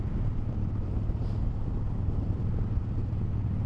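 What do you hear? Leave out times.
Harley-Davidson Breakout's V-twin engine running steadily at cruising speed, heard from the saddle, with a steady rush of wind and road noise over it.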